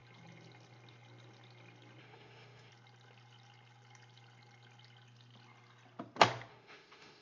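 Water trickling through and draining out of the fabric-softener compartment of a front-loading washer's detergent drawer during the final rinse, over a steady low hum. About six seconds in comes a single brief loud thump.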